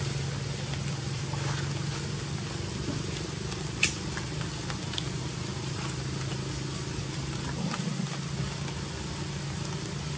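A motor running steadily with a low, even hum, with one short sharp click about three and a half seconds in.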